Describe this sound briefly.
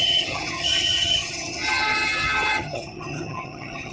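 Traffic horns honking.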